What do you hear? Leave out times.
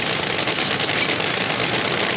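Supercharged nitro Funny Car V8 running at idle, loud and crackling with rapid machine-gun-like popping from the open exhaust. The sound begins abruptly and keeps going throughout.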